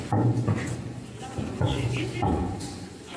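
Footsteps on stone flagstones as people walk: four low thuds, unevenly spaced, with voices murmuring in the background.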